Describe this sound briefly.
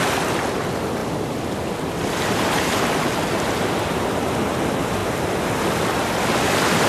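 Small waves washing onto a sandy beach.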